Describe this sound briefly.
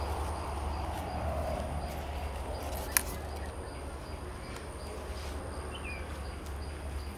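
Outdoor ambience.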